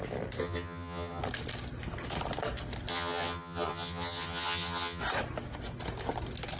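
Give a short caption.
A shrink-wrapped cardboard trading-card blaster box being cut and torn open: crinkling and ripping of the plastic wrap and cardboard in stretches, with scattered sharp clicks and taps as it is handled.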